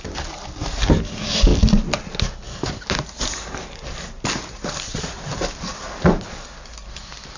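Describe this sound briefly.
A cardboard shipping box being opened by hand: tearing, scraping and a series of knocks as the flaps and packing are handled.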